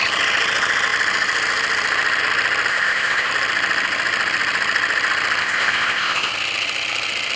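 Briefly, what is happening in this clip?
A few quiet clicks and taps.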